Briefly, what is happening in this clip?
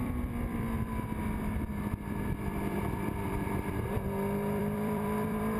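1999 Kawasaki ZX-6R's inline-four engine at speed on track, its note climbing and falling through the corners.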